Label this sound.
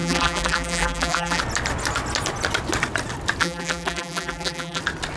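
donkey hooves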